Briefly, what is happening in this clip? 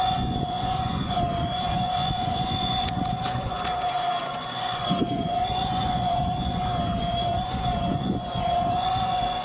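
Electric eFoil motor (Flite Ultra) whining at a steady pitch that wavers slightly as the rider carves, over the low rush of wind and water on the microphone.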